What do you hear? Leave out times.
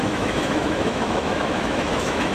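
Freight train cars rolling past at speed, with a loud, steady noise of steel wheels running on the rails.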